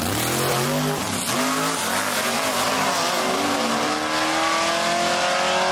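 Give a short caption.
Drag-race car V8 engine idling at the starting line, its pitch wavering now and then with small revs.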